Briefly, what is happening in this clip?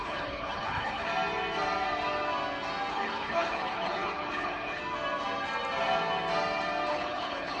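Change ringing on the church bells of Manchester Cathedral's tower: a continuous, overlapping stream of bell strokes in changing order.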